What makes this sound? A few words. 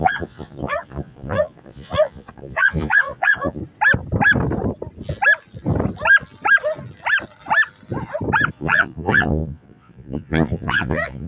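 dog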